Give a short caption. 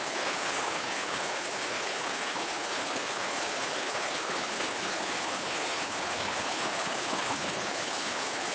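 Fast water rushing through an open sluice gate: a steady, dense roar with no breaks.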